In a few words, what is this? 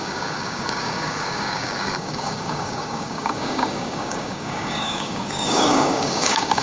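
bird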